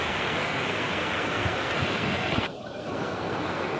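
Steady rushing noise of wind on the microphone over shallow water, which drops suddenly to a quieter hiss about two and a half seconds in.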